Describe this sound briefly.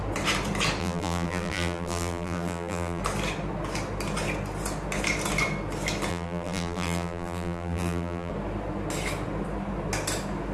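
A metal spoon scraping and tapping thick ground chutney out of a stainless steel mixer-grinder jar into a steel bowl.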